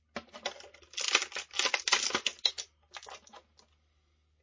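Plastic toy packaging crinkling and clicking as an action figure's small plastic blaster is taken out of it: a run of quick crackles for about three seconds, loudest in the middle, tailing off to a few light ticks.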